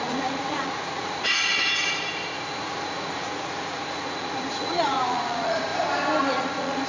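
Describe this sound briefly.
Roll sublimation heat press running: a steady mechanical drone with a constant high-pitched whine.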